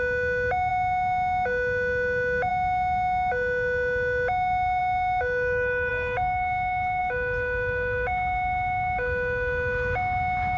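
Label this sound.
crossing alarm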